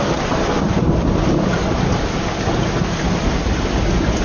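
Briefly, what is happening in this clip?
Heavy downpour of rain with rumbling thunder, a dense steady hiss.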